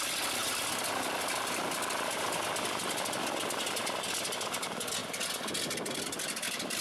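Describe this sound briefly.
DHC-2 Beaver floatplane's nine-cylinder Pratt & Whitney R-985 radial engine running with a lumpy, pulsing beat.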